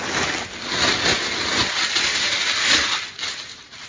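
Thin plastic shopping bag crinkling and rustling as a hand rummages through it, dying away near the end.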